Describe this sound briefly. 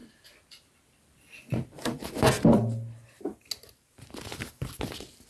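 Silicone pop-it fidget toy (yellow octopus) being pressed and handled: a scattered run of soft pops and clicks at an uneven pace.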